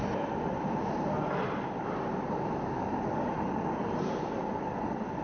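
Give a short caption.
Gauge 1 live-steam model of an Adams Radial tank locomotive running on its test track: a steady noisy running sound of steam and wheels on the rails.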